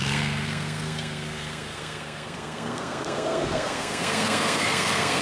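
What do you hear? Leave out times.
Off-road SUV engine, mostly a lifted Mitsubishi Pajero Sport's, revving up and falling back again and again as it pushes through deep snow.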